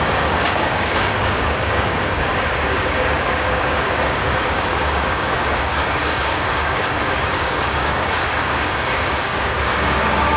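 Freight train of covered hopper cars rolling past: a steady rumble of steel wheels on rail, with a couple of sharp clicks in the first second or so and a steady whine joining near the end.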